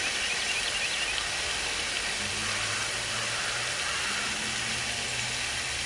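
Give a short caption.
Steady outdoor background noise.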